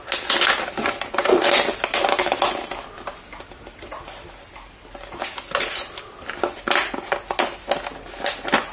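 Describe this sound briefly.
Small cardboard box and folded paper leaflet being handled: faint scattered taps and scrapes of the box flaps.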